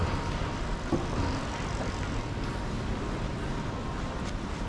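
City street ambience: a steady low rumble with no distinct event standing out.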